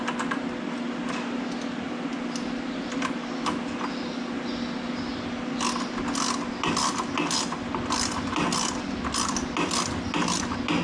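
Socket ratchet clicking in short strokes as the clamp on a turbocharger line is worked loose, with the clicks coming more often in the second half. A steady low hum runs underneath.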